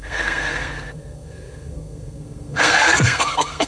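A man breathing heavily, with one long breathy exhale in the first second, over a steady low hum. About three seconds in comes a short, loud vocal gasp that falls sharply in pitch, followed by a few fainter breaths.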